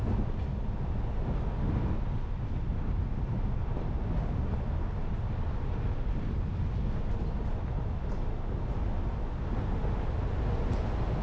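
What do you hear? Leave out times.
Steady low rumble of an off-road vehicle's engine and tyres on a dirt and gravel road, mixed with wind noise on the microphone.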